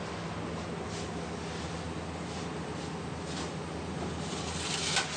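Steady low hum of commercial kitchen equipment. About four and a half seconds in comes a short burst of crackly, scraping noise.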